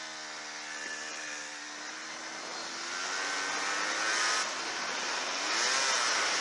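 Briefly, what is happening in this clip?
Enduro dirt bike engine under hard riding, heard from the rider's helmet.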